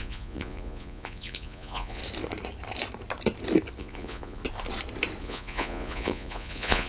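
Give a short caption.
Close-miked eating sounds: a person biting and chewing crunchy food, with many short, sharp crackles and crunches.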